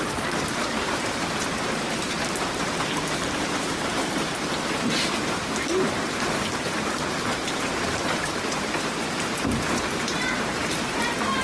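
Steady rain falling on the forest foliage, a continuous even hiss with a few sharper drop taps scattered through it.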